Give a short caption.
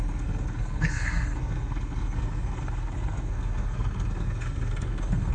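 1969 Ford F250 pickup's engine idling steadily in gear, heard from inside the cab, on a newly fitted Edelbrock four-barrel carburetor; it is shaking the truck a lot at idle.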